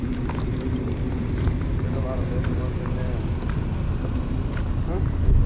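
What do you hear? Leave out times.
Outdoor street ambience.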